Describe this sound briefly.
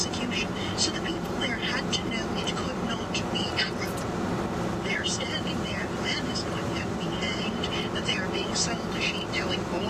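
Steady road and tyre noise inside the cabin of a 2011 VW Tiguan SEL cruising at highway speed. The owner suspects its 18-inch wheels and low-profile 50-series tyres make it noisier. Talk from the car's audio runs underneath.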